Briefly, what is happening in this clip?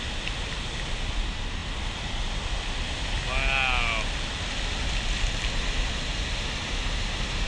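Steady rush of Victoria Falls heard through heavy spray.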